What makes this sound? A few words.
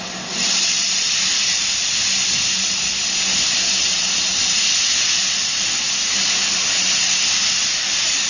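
steam locomotive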